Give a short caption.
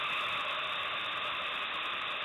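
Motorcycle engine running under load at speed, heard from onboard the bike with wind rush over the microphone; a loud, steady sound with little change in pitch.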